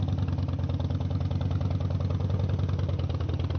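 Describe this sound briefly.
2010 Harley-Davidson Dyna Super Glide's Twin Cam 96 V-twin idling steadily through Rush slip-on mufflers, a low, even rumble.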